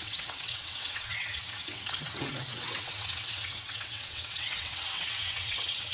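Cut boiled eggs frying in a mix of oil and butter on a hot tawa: a steady sizzling hiss with small crackles throughout.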